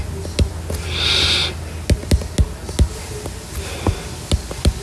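Stylus tapping and stroking on a tablet's glass screen while writing by hand: a string of irregular faint sharp clicks, with a short soft hiss about a second in. A low steady hum runs underneath.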